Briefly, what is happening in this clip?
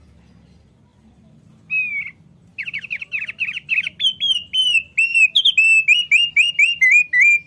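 Caged male thick-billed white-eye (opior paruh tebal) singing: a quick burst of repeated down-slurred whistled notes, a lull with a few single notes.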